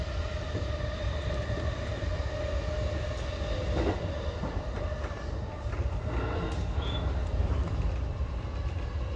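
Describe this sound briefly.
Electric commuter train heard from the driver's cab: the wheels rumble on the rails and a motor whine slowly falls in pitch as the train slows.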